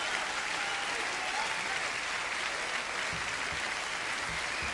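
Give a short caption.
Concert audience applauding, with a few cheering voices; the clapping holds steady.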